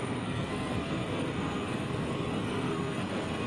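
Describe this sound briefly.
Airbus A400M Atlas's four Europrop TP400 turboprop engines, with eight-bladed propellers, running steadily on the ground: a loud, even noise with a faint high whine.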